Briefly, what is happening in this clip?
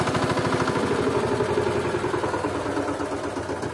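Single-cylinder diesel engine of a VST 130 DI power tiller chugging.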